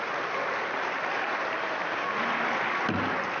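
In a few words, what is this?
applause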